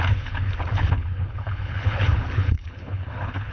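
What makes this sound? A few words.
water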